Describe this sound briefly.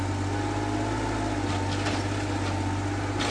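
Caterpillar mini excavator's diesel engine running steadily at an even pitch.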